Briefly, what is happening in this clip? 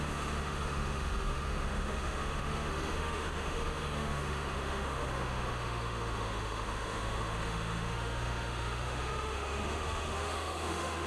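Kubota M6040 tractor's diesel engine running steadily as it works a wet paddy field.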